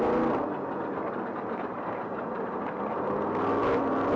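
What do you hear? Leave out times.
Off-road race vehicle's engine revving and easing as it races over a rough dirt track, with road and wind noise, heard from the onboard camera.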